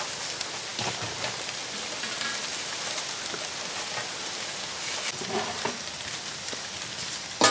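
Wet squelching and slapping of hands working lobsters in a thick masala paste, over a steady hiss with faint small clicks. Near the end comes a brief, louder metallic clank as a heavy iron wok is set onto the fire.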